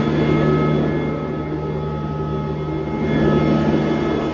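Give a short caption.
Sanitaire SC899 commercial upright vacuum cleaner running steadily while it is pushed over carpet.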